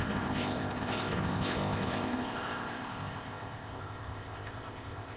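Zetor 16145 tractor's diesel engine, running through a straight pipe in place of its muffler, revved hard from idle. It holds high revs for a couple of seconds, then winds down with a high whistle falling away, and settles back to a steady idle about four seconds in.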